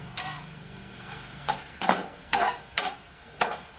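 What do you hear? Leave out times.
Metal spatula scraping and clinking against a wok as chicken pad kra pao (holy basil stir-fry) is stirred, in irregular strokes.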